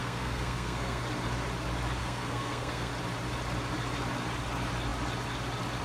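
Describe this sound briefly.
Steady low hum with an even hiss, from running aquarium equipment: the tank's filter pump and its water return.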